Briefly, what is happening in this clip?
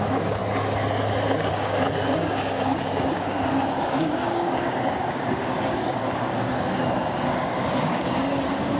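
Racing jet skis running hard at high revs, the engine pitch wavering up and down as they lean through turns, over a steady rushing hiss.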